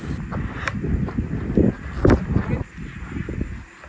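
Wind buffeting the microphone in uneven gusts, with one short sharp thump a little past halfway.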